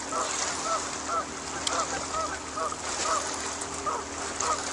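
Geese honking over and over, about two calls a second, over a steady background hiss.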